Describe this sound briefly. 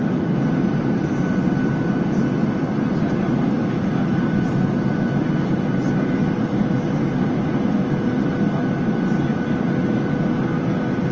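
Cabin noise inside a Boeing 737-800 on approach: a steady roar of airflow and the CFM56-7B engines, with a steady hum and a fainter, higher whine, each held on one pitch.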